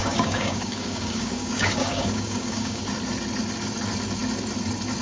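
Kitchen tap running steadily, water filling a measuring cup.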